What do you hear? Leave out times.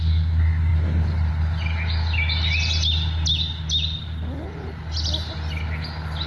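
Wild songbirds chirping and singing in quick, repeated stepped phrases throughout, over a steady low hum.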